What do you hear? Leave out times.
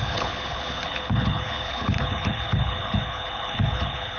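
Sound decoder of a Piko H0 class 240 'Laminátka' electric locomotive model playing a steady electrical hum made of several fixed tones.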